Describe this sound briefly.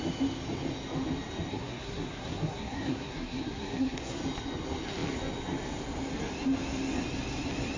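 Electric multiple-unit trains moving through a station platform: a Thameslink train on the far track.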